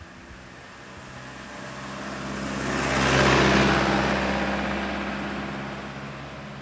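A motor vehicle passing by, swelling to a peak about three and a half seconds in and then fading, over a steady low hum.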